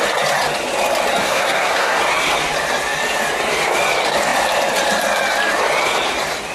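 Scalextric slot cars running round the track, their small electric motors whining, the pitch rising and falling as the cars speed up and slow down through the corners, with a few light clicks.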